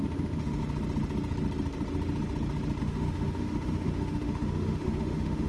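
1958 Johnson 18 hp FD-12 two-cylinder two-stroke outboard idling slowly and steadily while still cold. Its low-speed needle is being leaned out, and the idle is picking up and starting to smooth out as the mixture nears its sweet spot.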